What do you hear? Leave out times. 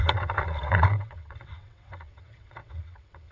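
Rumbling and rustling handling noise on an action camera carried by a paintball player on the move, footsteps and gear shifting, in several loud stretches. A few sharp clicks or knocks stand out.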